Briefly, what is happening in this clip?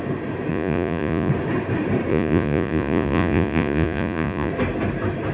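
Freight train of boxcars and covered hoppers rolling past close by.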